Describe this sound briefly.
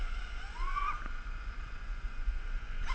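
Small multirotor's SunnySky R2205 2300KV brushless motors whining in flight, the pitch swooping up and back down several times as the throttle is worked, over a steady low wind rumble.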